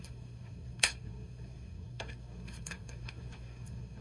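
Awl working plastic grommet pegs into the holes of a tennis racquet frame: one sharp click about a second in, then fainter scattered clicks and taps.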